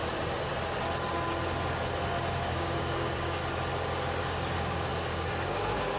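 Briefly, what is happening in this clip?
Diesel engine of a self-loading concrete mixer running steadily as the machine works, its pitch shifting a couple of times.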